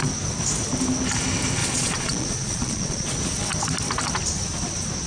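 A steady high-pitched insect drone in the background, with scattered light clicks and rustles as baby macaques scramble over bark and leaves, including a quick run of clicks about four seconds in.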